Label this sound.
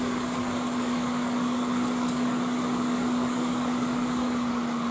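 car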